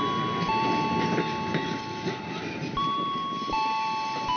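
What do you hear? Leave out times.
Jabodetabek KRL electric commuter train rolling through a curve with wheel squeal: several high, steady squealing tones that jump in pitch at irregular moments over the rumble of the wheels, with a few sharp clicks from the rails.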